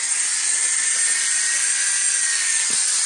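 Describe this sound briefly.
Foredom SR flex shaft machine's motor whining as its speed is set on the controller dial.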